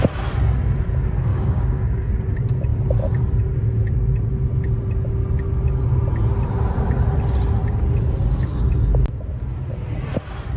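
Loud, steady low rumble of a military jet aircraft flying overhead, recorded on a phone, with a faint steady hum through most of it. The rumble drops abruptly about nine and a half seconds in.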